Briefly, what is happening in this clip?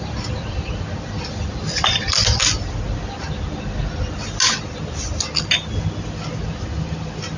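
Makeup items being handled.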